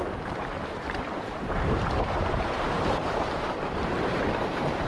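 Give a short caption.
Sea waves washing over shoreline rocks, with wind buffeting the microphone.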